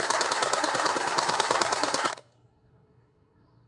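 Splat-R-Ball gel blaster, upgraded with metal gears and an M90 spring, firing hardened gel balls on full auto at about nine shots a second, then stopping abruptly a little over two seconds in.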